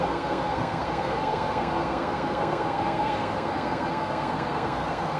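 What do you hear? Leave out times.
Buenos Aires Subte Line E train running through the tunnel, heard from inside the car: a steady loud rumble of wheels and running gear with a steady whine.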